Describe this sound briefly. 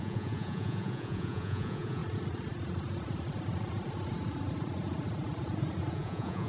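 Heavy diesel engines of the mining yard's trucks and excavator running, a steady low rumble.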